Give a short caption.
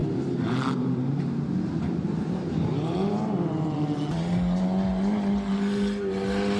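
Several stock-car engines running hard together, their revs rising and falling as the cars race.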